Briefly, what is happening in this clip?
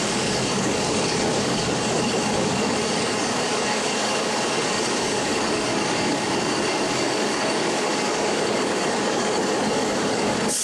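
A diesel freight locomotive passing close by.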